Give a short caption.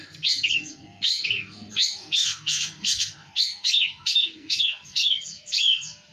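Long-tailed shrike (cendet) singing in its cage: a fast chatter of short, sharp high notes.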